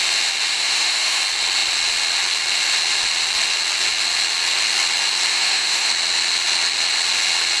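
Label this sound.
angle grinder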